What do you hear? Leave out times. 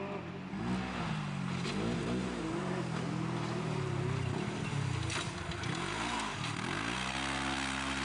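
Side-by-side UTV race car's engine revving hard, its pitch climbing and dropping again and again as it accelerates out of corners and lifts off.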